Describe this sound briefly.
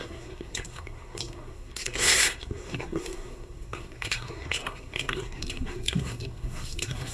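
Close-miked wet chewing and mouth clicks of a person eating mutton curry and rice, with squishing as the rice and gravy are mixed by hand.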